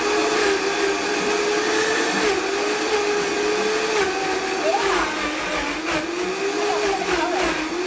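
High-powered countertop blender running on frozen fruit, with the tamper pushing the thick mix down into the blades. The motor's whine wavers and dips in pitch a few times as the frozen load drags on it, then recovers.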